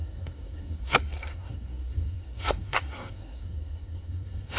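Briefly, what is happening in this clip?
Kitchen knife slicing a banana flower, its blade knocking on a wooden cutting board.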